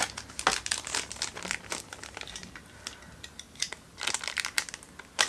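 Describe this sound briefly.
Mystery-box packaging handled and opened by hand.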